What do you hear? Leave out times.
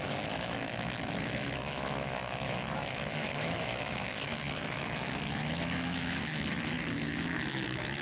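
Several motocross dirt bikes racing around a dirt track, their engines revving up and down together in a continuous buzzing drone.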